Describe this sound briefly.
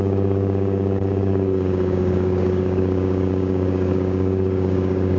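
Nissan 350Z's 3.5-litre V6 idling steadily.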